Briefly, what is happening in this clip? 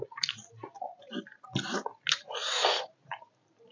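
Close-miked eating by hand.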